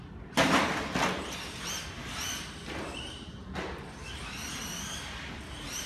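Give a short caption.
Losi 22 SCT electric short course truck lapping the track, its motor whine rising and falling in pitch again and again as it speeds up and slows.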